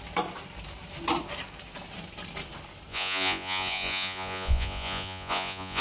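A metal spatula stirring and scraping chopped bathua greens around a steaming metal kadhai, with a light sizzle. The greens are already softened. The strokes come in separate runs, the longest about three seconds in.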